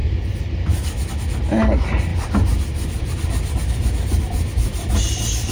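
Bare hand rubbing over a whiteboard, wiping off dry-erase marker writing in place of an eraser, with a brief knock about one and a half seconds in. The rubbing turns hissier near the end.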